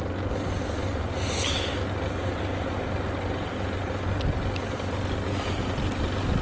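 Steady low motor hum with a faint higher tone running through it.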